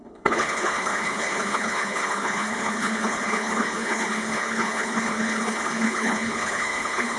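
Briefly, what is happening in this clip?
Countertop blender with a glass jar pureeing whole strawberries.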